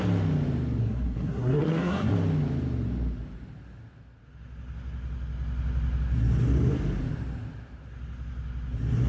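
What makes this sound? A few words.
diesel exhaust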